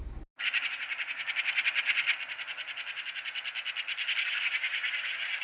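High-pitched insect trilling, a fast, even pulsing that keeps going without changing pitch, starting abruptly just under half a second in after a brief gap in the sound.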